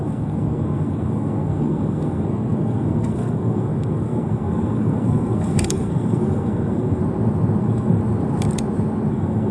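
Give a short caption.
Road and engine noise heard inside a car's cabin, growing steadily louder as the car picks up speed.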